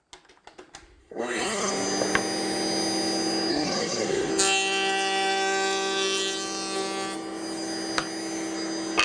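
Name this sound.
router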